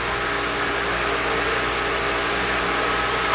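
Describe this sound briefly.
A steady rushing, machine-like noise with a constant hum under it.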